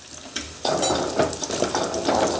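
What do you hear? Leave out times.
Peeled shallots dropping into hot oil in a metal kadai with frying elephant foot yam pieces and curry leaves.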